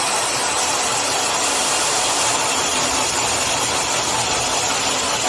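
Multi-station rotary-table CNC drilling and tapping machine running with a steady, even mechanical noise while it machines cast metal parts.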